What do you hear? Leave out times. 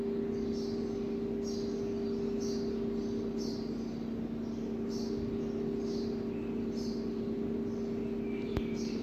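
A steady low hum holding two even tones.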